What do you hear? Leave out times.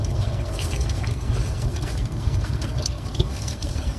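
Water trickling and dripping in a hot-spring ambience recording, with scattered small drips and splashes.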